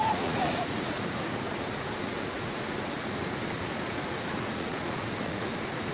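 Waterfall pouring over rock in high, fast flow, an even, steady rush of falling water.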